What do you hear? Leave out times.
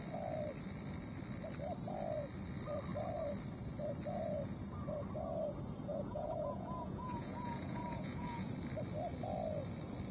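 Spotted dove cooing over and over, short soft notes in pairs and phrases, over a steady high hiss.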